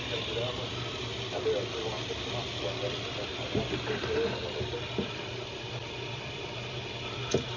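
Dapol class 73 OO gauge model locomotive running on a rolling road: the small electric motor and its cardan-shaft and worm gear drive give a steady low hum with a thin high whine, and there are a few faint clicks partway through. It is drawing about 220 milliamps under light load, which the owner suspects means a weak motor.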